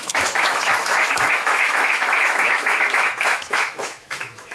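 Audience applauding: dense clapping that starts right away, then thins out and dies away about four seconds in.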